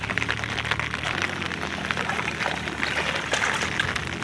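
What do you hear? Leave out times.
Steady rain with water pouring and trickling, a constant speckled hiss.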